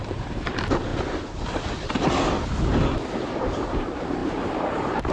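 Wind rumbling on the camera microphone, over the hiss of a snowboard sliding on snow, with a few sharp knocks.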